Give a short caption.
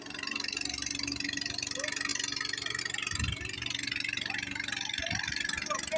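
A small boat engine running steadily in the distance, with faint far-off voices.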